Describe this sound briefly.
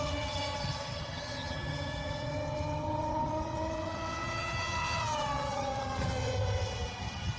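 Multiplex FunJet RC model jet flying past overhead: the high, buzzing whine of its electric motor and pusher propeller.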